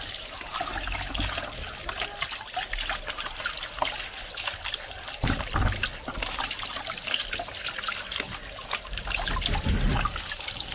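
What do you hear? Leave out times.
Water trickling and splashing.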